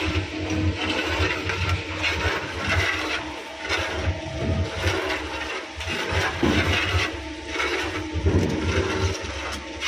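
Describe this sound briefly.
Bakery spiral dough mixer running, its hook kneading a large batch of soft toast dough in the steel bowl: a steady motor hum under the uneven slapping and squelching of the dough against the bowl.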